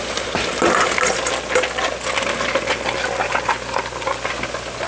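Metal spoon knocking twice against a steel mixing bowl about a second in as corn is scraped into a pot of thickened pot-pie filling, followed by a soft, steady crackle of the filling bubbling and being stirred.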